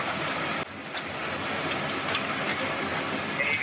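Steady rushing hum of an airliner cabin's ventilation and aircraft systems while the plane sits parked, with voices faintly over it. The noise dips briefly about a second in.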